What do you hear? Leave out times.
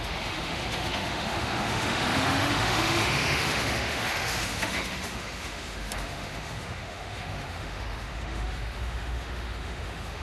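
Road traffic on a town street: a steady low hum of passing cars.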